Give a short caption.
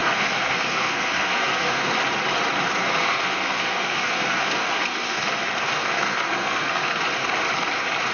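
Steady, dense applause from a chamber full of members of parliament, going on without a break.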